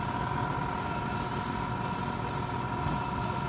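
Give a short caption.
Air compressor running steadily with a constant whine and low hum, while a spray gun's compressed-air hiss starts and stops in short bursts, many times.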